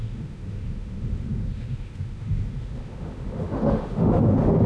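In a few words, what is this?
thunder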